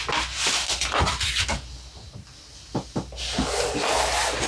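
Packaging being handled: a run of light clicks and knocks, then a soft scraping rustle as the long cardboard kit box is slid and handled.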